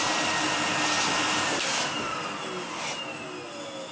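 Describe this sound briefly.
Household vacuum cleaner running with a steady motor whine, broken by scattered knocks and bumps.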